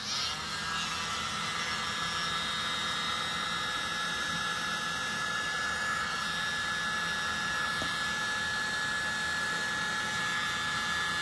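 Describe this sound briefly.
Small handheld electric blower running steadily with a buzzing hum, blowing across wet poured paint.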